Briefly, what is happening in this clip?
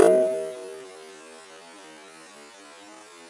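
A single shot from an air rifle with a .217 TJ barrel firing a 31.2-grain NSA slug.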